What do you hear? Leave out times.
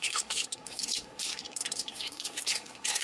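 Packaging being handled by hand as a graded comic slab is wrapped for protection: irregular crinkling and rustling strokes.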